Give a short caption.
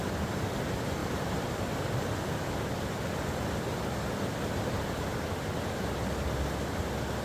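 River rapids rushing: a steady, unbroken wash of white water.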